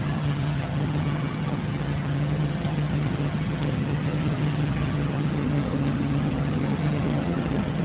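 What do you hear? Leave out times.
Steady low rumble of road traffic.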